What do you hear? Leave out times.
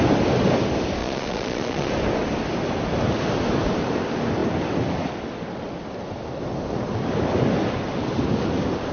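A vehicle's front tyre ploughing through floodwater.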